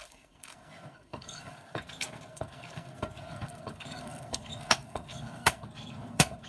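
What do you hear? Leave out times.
Blacksmith's hammer striking hot iron on a small anvil.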